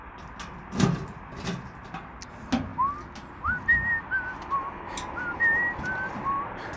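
A man whistling a tune of short notes, many with quick upward slides. It starts about two and a half seconds in, after a few knocks and clatters from a metal mailbox being opened and letters being handled.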